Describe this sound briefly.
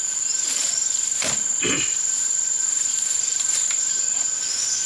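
A steady high-pitched insect drone, with a wooden club knocking bamboo poles into the joints of a bamboo table frame.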